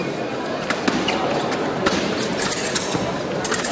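Foil fencing in action: footwork tapping and stamping on the piste and the blades clinking together, with a burst of sharp clicks about halfway through and another just before the end.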